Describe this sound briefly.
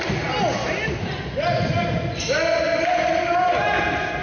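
Basketballs bouncing on a hardwood gym floor during a youth game, with players and spectators calling out over it, all echoing in a large hall.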